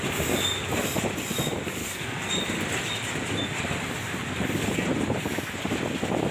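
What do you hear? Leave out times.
Ride noise heard from inside a moving road vehicle: engine running and the body rattling steadily as it travels.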